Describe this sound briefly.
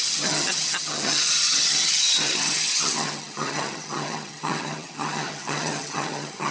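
Steam locomotive giving two whistle blasts over a loud hiss of steam.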